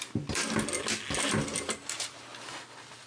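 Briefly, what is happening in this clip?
Sewing machine stitching in two short runs.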